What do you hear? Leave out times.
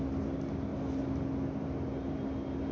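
Steady machine hum with one constant low tone, like a motor or appliance running, holding an even level throughout.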